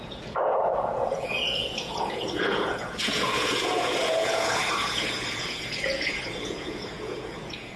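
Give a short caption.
Water sounds in a tiled restroom: splashing at a sink early on.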